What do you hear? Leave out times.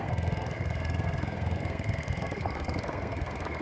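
Fishing boat's inboard engine running steadily, a continuous rapid chugging with a steady hum over it.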